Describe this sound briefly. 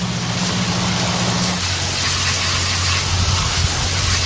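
Water from a garden hose spraying onto a lawn edger's engine and plastic deck, a steady hiss and splash.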